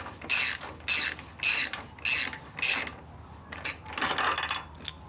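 Old gasket maker (RTV sealant) being scraped off an engine sealing surface in repeated short strokes, about five quick scrapes and then a longer scrape around the middle.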